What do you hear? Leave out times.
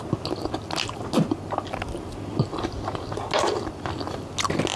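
Close-miked eating: chewing with irregular crisp crunches.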